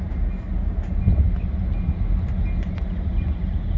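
Distant freight diesel locomotives approaching slowly, a steady low rumble.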